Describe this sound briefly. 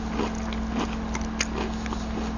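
Steady low hum throughout, with a few faint, soft clicks of chewing.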